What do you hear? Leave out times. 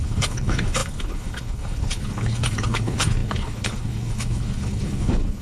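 Pickup truck running along a rough woods track, heard from inside the cab: a steady low engine and road drone with frequent small clicks and rattles.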